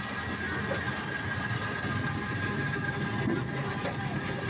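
A steady motor hum with a thin high whine, and a single knock about three and a half seconds in.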